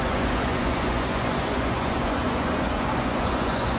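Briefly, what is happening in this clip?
City buses idling in a BRT bus terminal: a steady engine rumble mixed with traffic noise.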